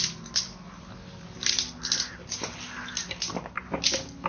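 Wet, squelching strokes of bare hands rubbing thick tandoori masala paste onto raw whole chickens, in quick irregular bursts.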